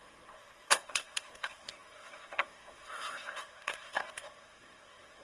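Irregular sharp clicks and light knocks of a Samsung HW-N550 soundbar's main circuit board and plastic housing as the board is worked loose and lifted out by hand: about a dozen clicks from about half a second in to about four and a half seconds in, the loudest the first.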